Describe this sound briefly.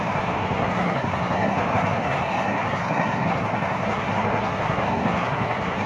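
Passenger train running at speed, heard from an open coach window: a steady, unbroken rumble of wheels on the rails mixed with rushing air.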